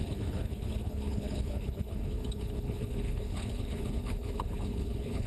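A race car's engine running under load at steady revs, heard from inside the caged cockpit, over a heavy low rumble.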